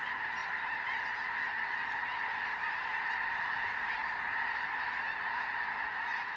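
A huge flock of snow geese calling all at once: thousands of overlapping honks merging into a steady, unbroken din.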